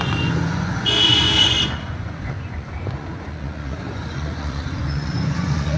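Steady engine and road rumble of a vehicle driving through slow town traffic, with a vehicle horn sounding once for about a second shortly after the start.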